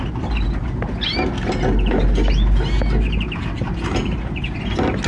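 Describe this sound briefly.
Small caged finch chirping in short repeated calls, mixed with wing flutters and light clicks of movement in the cage.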